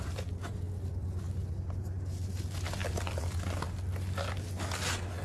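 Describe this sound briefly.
Dry, dusty, gritty chunks being crushed in the hands, with the crumbled grit pouring back down in repeated crunchy, hissing bursts. A steady low hum runs underneath.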